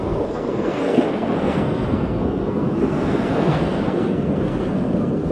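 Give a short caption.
Sea swells surging and washing around close by, with wind buffeting the microphone; the wash swells and eases a few times.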